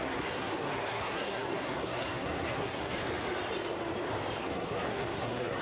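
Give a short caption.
Intermodal freight train cars, truck trailers on flatcars and double-stack containers in well cars, rolling past at speed: a steady rumble of steel wheels on rail, clicking over the rail joints, with a steady ringing tone underneath.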